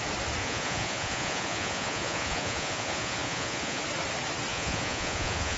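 Steady, even hiss of background noise with a few faint low thumps.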